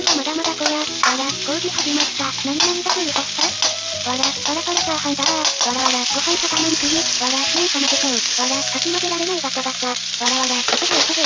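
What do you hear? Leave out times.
Fried rice being stir-fried in a wok over a gas flame: a steady sizzle, with frequent sharp clacks of the ladle striking and scraping the wok.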